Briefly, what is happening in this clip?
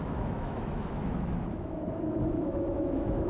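A steady mechanical drone with a pitched hum that slowly drifts up and down, over a rushing background of wind and water noise.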